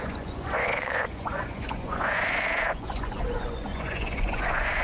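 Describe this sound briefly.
Chorus of male European green frogs (water frogs) calling for females: many short croaks throughout.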